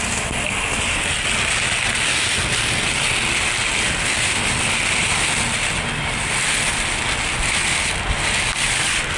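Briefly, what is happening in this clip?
Thin plastic carrier bag rustling and crinkling as it is handled and opened.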